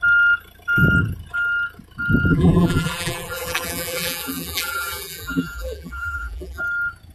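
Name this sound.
backhoe loader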